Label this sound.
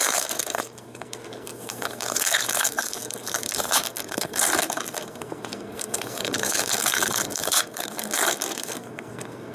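foil wrapper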